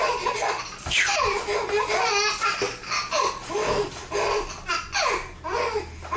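A baby laughing hard in repeated bursts of squealing, giggling laughter, some squeals sliding down in pitch. It cuts off suddenly near the end.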